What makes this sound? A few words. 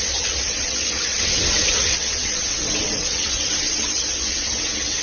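water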